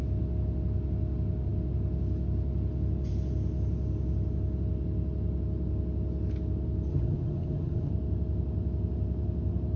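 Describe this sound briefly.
Regional diesel train running steadily, heard from inside.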